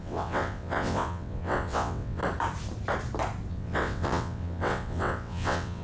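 Table tennis rally: the ball clicks sharply off bats and table in quick alternation, about two to three hits a second.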